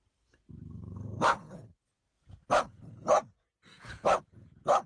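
Dog growling low for about a second, the growl building into a bark, then four more barks in quick succession.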